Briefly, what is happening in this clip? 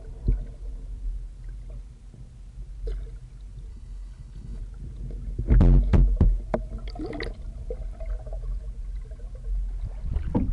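Muffled water heard through a submerged camera beneath a kayak's hull.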